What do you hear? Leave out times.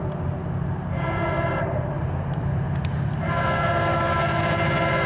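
Horn of a MARC commuter train's diesel locomotive sounding as the train approaches.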